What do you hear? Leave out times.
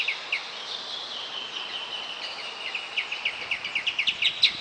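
A pair of rufous horneros singing a duet.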